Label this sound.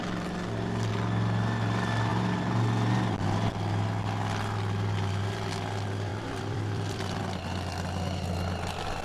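monster truck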